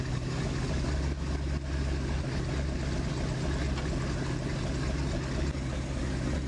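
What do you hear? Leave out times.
Oldsmobile 455 V8 idling steadily, warmed up to operating temperature, while its hydraulic lifters are adjusted with the engine running.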